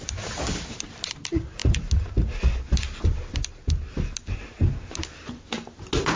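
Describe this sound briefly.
Handling noise and footsteps from a camera carried by hand: a run of uneven light clicks and soft thumps.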